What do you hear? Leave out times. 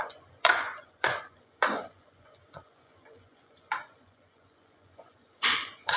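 Steel bowl pressing and scraping a soft barfi mixture into an aluminium cake tin.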